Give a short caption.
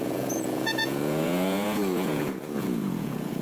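Yamaha FZ150's single-cylinder four-stroke motorcycle engine pulling away and accelerating through the gears.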